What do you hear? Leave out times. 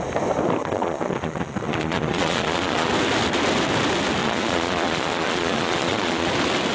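Wind rushing over a phone microphone on a moving vehicle, with road noise beneath.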